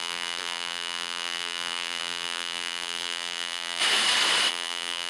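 Steady tropical forest ambience: a constant high-pitched insect drone over an even hiss, with faint rustles and footsteps as people push through leafy undergrowth.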